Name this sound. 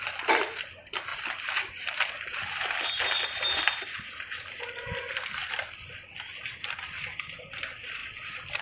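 paper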